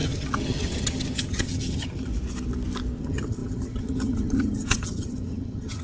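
Soft scattered clicks and rustles of a trading card and a clear plastic penny sleeve being handled as the card is slid into the sleeve, over a faint steady low hum.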